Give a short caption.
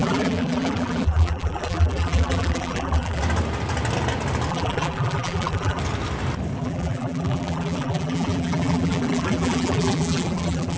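Drag cars' big V8 engines running at low revs as the cars idle and roll slowly through the pits. The engine note changes several times as one car gives way to the next.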